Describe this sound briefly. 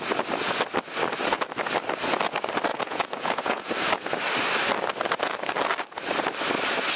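Hurricane-force wind and driving rain.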